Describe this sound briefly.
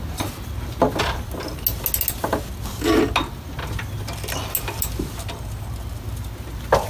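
A ratchet and socket on a seized crankshaft pulley bolt give scattered metallic clicks and clinks as the handle is worked.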